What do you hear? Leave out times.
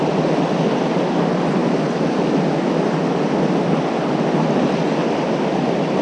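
Fast whitewater riffles of a mountain trout river running high, rushing steadily close by with an even, unbroken hiss and roar.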